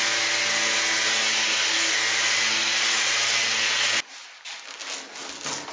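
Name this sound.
putty knife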